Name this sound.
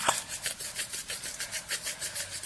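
pencil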